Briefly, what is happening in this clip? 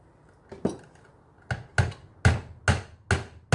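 Hammer driving a small nail into the top edge of an old wooden box. One light tap comes first.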